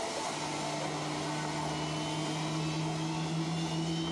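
Boeing F/A-18 Hornets' General Electric jet engines running on the ramp: a loud, steady jet rush with a low hum that comes in about half a second in. A faint high whine slowly climbs in pitch over the second half.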